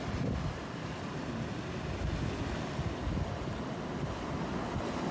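Ocean surf washing over a rocky shoreline, with wind buffeting the microphone in uneven low gusts.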